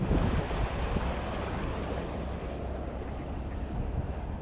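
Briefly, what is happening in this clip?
Wind buffeting the camera microphone.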